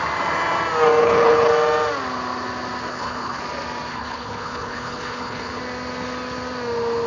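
Electric motor and propeller of a foam RC model airplane whining overhead as the throttle changes: pitch and loudness jump up about half a second in, drop to a lower steady whine a second later, and rise briefly again near the end.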